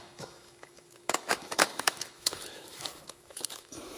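Scattered faint clicks and small rustles at irregular times, from a DSLR camera being handled between shots.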